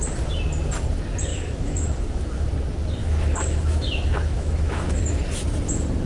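Birds chirping: about ten short, high calls, each sliding down in pitch, scattered over several seconds above a steady low rumble.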